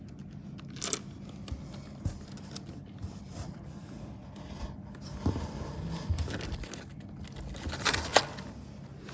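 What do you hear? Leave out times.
Light scratching, rustling and scraping on a cardboard box floor as rabbits shift about and are handled, with scattered small clicks.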